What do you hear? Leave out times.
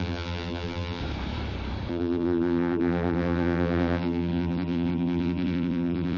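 Motocross bike engine heard close up from on board, its pitch climbing and dropping over and over as the throttle is opened and closed through the gears.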